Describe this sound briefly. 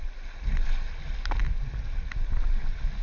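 Moving river water around an inflatable kayak, with wind rumbling on the microphone. A few sharp knocks stand out.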